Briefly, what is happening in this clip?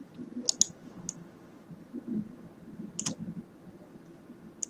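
Button clicks of a Corsair Harpoon RGB gaming mouse, single and double clicks at irregular intervals.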